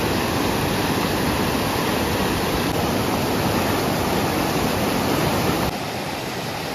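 Rushing water of a rocky river's white-water rapids, a steady dense rush; about five and a half seconds in it steps down abruptly to a quieter, softer rush.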